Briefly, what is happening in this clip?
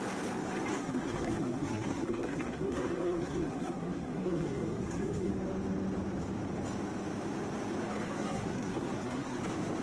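Electric street tram running along its tracks, heard from inside: a steady rumble of wheels on rail under a motor hum that slowly rises and falls in pitch, with scattered clicks of the wheels over rail joints.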